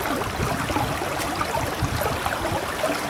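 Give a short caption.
Distant Airbus A319's IAE V2500 jet engines at low power as the aircraft taxis and lines up on the runway, heard as a steady, even hiss.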